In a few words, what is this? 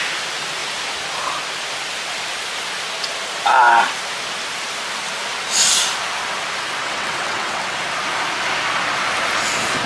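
background noise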